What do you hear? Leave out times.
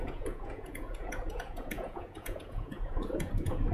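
Light, irregular clicks and taps of a stylus writing by hand on a pen tablet, over a low steady hum.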